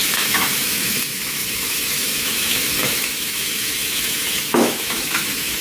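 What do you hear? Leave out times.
Pork belly sizzling steadily on a tabletop grill plate, with a few sharp clicks of metal tongs against the grill as the meat is moved.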